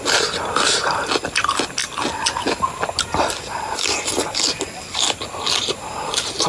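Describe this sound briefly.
A person biting into and chewing a lime wedge: many small, irregular mouth clicks and smacks.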